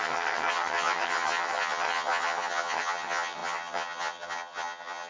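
Crowd applauding, loud at first, then thinning out and dying away near the end.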